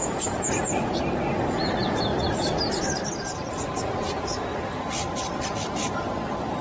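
Small birds chirping: a quick run of high, evenly spaced notes right at the start, another rising run of chirps about two and a half seconds in, and scattered short high calls around five to six seconds in, over a steady background hiss.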